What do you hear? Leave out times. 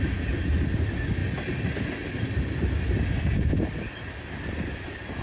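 Norfolk Southern freight train of tank cars rolling past: a steady rumble of steel wheels on rail with a thin, steady high whine over it and occasional sharp clicks.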